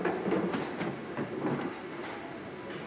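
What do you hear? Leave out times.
Duckpin bowling alley din: a steady rumble of balls rolling down the wooden lanes, broken by scattered short clatters of pins and machinery.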